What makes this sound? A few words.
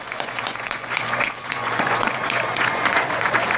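applause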